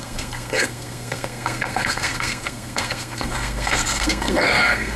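Eating sounds: a wooden spoon clicking and scraping in a plastic takeout bento tray while scooping mapo eggplant and rice, with soft chewing. A louder mouth noise, as he takes a mouthful, comes about four and a half seconds in.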